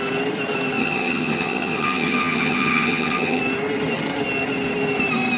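Battery-powered children's ride-on toy Mercedes driving along, its electric drive motors and plastic gearboxes giving a steady whine.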